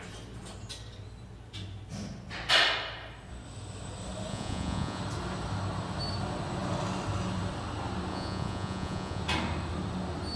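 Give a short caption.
KONE-modernized traction elevator.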